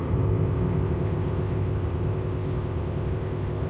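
Twin Selva White Whale 300 EFI outboards, 4.2-litre V6 engines, running steadily with the boat under way, an even note that does not change.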